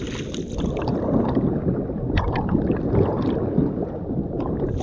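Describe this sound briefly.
Water splashing and washing around a kayak being paddled on a river, with repeated paddle splashes and wind buffeting the microphone.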